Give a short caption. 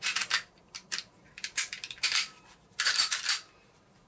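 Steel slide of a Springfield Hellcat pistol being fitted back onto its polymer frame: a string of short metallic clicks and scrapes.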